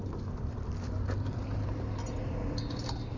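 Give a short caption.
Light metallic clinks and rattles from a steel mesh trailer ramp gate as it is raised and set upright. Under them runs a steady low hum.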